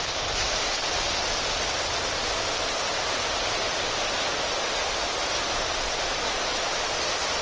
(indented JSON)
{
  "title": "Culliford Tree Barrows, Dorset, UK - wind in the trees",
  "date": "2015-10-01 15:00:00",
  "description": "Part of the Sounds of the Neolithic SDRLP project funded by The Heritage Lottery Fund and WDDC.",
  "latitude": "50.67",
  "longitude": "-2.43",
  "altitude": "138",
  "timezone": "Europe/London"
}